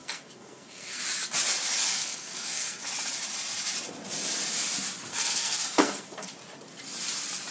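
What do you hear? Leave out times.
Stiff broom bristles scraping and rubbing over stone paving in uneven strokes as a Weimaraner pushes and drags the broom.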